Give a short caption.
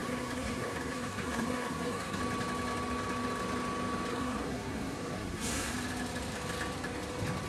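Horizontal hydraulic baler running, its motor and hydraulic pump giving a steady hum.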